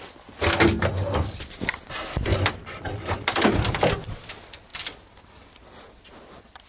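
Metal clunks and clatter as the snow-covered front luggage lid of a ZAZ-968 Zaporozhets is opened and the parts inside are handled. The knocking starts about half a second in, is thickest through the first few seconds and quietens near the end.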